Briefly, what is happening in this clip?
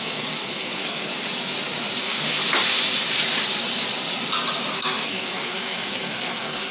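Chicken breasts sizzling in a lemon-wine sauce in a metal frying pan on a gas burner.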